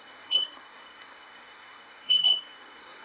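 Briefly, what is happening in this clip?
Xiaomi Yi action camera's built-in beeper sounding as the camera reboots.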